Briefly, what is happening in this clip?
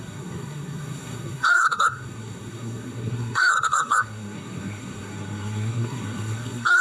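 Zebra dove (perkutut) cooing.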